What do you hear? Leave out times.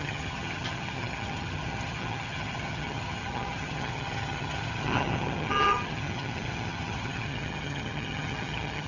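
Fountain jets splashing steadily over a low hum.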